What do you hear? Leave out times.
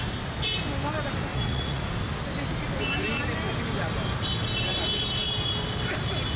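Heavy, slow-moving road traffic: a steady rumble of idling and creeping engines, with vehicle horns honking several times over it.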